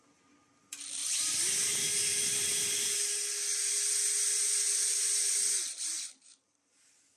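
Cordless drill spinning up and drilling a pilot hole into plywood for about five seconds. Its motor whine rises quickly and then holds steady, with a coarser grinding under it for the first couple of seconds, before it winds down.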